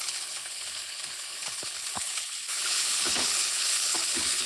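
Potatoes and cabbage sizzling in a hot pan while being stirred, with a few short scrapes and knocks of the spatula against the pan. The sizzle grows louder a little past halfway.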